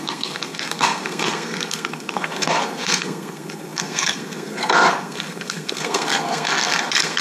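Plastic and cardboard lure packaging being pried open and handled: crinkling and crackling of clear plastic with scattered sharp clicks, the loudest snap about two and a half seconds in.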